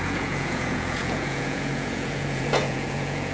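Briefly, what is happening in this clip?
CASE backhoe loader's diesel engine running steadily while it digs and loads soil with its backhoe.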